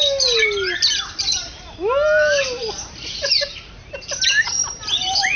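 A flock of lovebirds calling together: shrill chirps and squawks overlapping, with several longer calls that rise and then fall in pitch.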